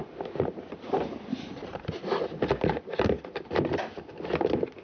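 Plastic battery box lid being pushed shut and its strap latch fastened, giving a string of irregular plastic clicks and knocks.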